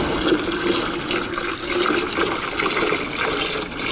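Water pouring steadily into a 5-gallon bucket as it is filled for a camp shower.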